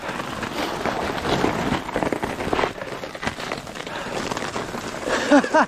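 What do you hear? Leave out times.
Fat bike riding fast down an icy, snowy trail: a continuous crunching rattle of wide tyres and bike over ice and frozen snow, with wind buffeting the microphone.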